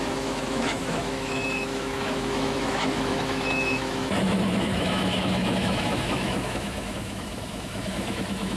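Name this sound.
machinery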